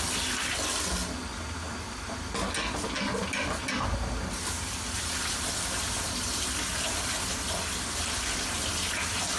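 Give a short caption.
Water running from a tap into a sink in three long spells.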